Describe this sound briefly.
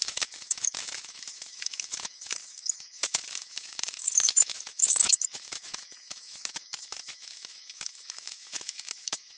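LEGO plastic bricks being handled: many light, irregular clicks and clatters as pieces are picked from the pile, pressed together and set down on a hard tabletop.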